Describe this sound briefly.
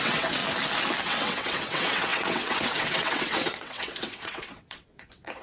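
Plastic cookie bag crinkling as it is twisted and gathered shut, ready to be closed with a clothespin.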